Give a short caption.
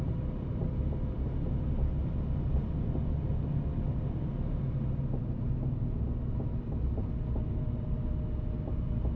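Scania P360 truck's diesel engine running on the move over a heavy road rumble. It makes a steady drone whose pitch drifts up and down a little.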